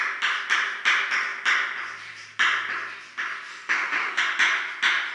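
Chalk writing on a blackboard: a quick series of sharp taps and short scratches as the chalk strokes the board, about two a second.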